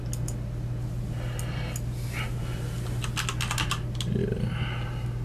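Scattered key clicks of a computer keyboard being typed on in short runs, over a steady low electrical hum.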